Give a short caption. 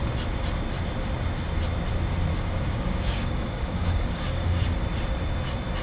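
Tombow ABT brush marker in N75 gray stroking over coloring-book paper.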